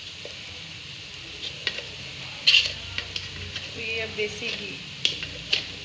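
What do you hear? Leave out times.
Missi roti frying in desi ghee on a tawa: a steady sizzle with a few sharp pops or clicks.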